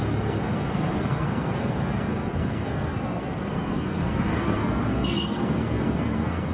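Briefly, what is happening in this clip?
Street traffic noise: vehicle engines running and passing.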